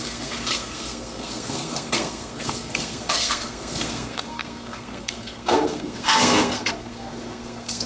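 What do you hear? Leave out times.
Large stainless steel mixing bowl knocking and clattering as gloved hands toss raw beef strips with chopped green onions.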